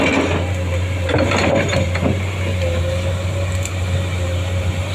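Komatsu hydraulic excavator running steadily with a low engine drone and a steady whine, with a few clanks and knocks in the first two seconds or so as the bucket works the soil and rock of a landslide.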